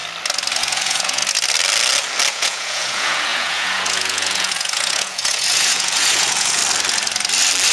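Four-cylinder compact demolition derby cars' engines running and revving, their pitch rising and falling, under a loud steady wash of noise.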